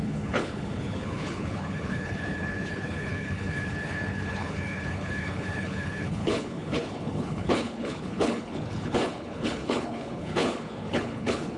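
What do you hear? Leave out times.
SANY SR150C rotary drilling rig's diesel engine running steadily.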